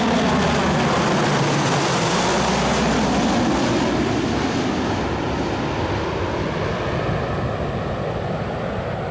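US Navy C-130T Hercules with four turboprop engines passing low overhead on approach to land. The propeller and engine drone falls in pitch as the aircraft goes past, then fades slowly as it moves away.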